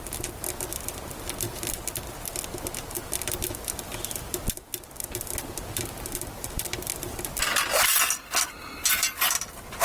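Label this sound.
saw blade polishing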